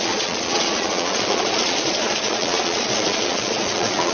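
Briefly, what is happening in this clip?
Stone crusher plant running, with crushed stone pouring off a conveyor belt into a steel tipper truck body: a dense, steady rattle and clatter of gravel over the machinery noise.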